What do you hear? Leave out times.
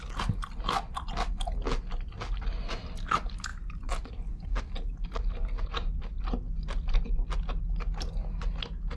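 Close-miked eating: crunchy bites and wet chewing of pickles and other board food, with many short, sharp mouth clicks and crunches.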